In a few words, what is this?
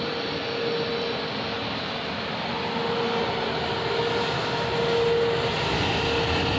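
telehandler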